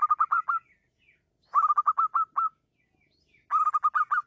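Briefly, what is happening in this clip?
Zebra dove singing.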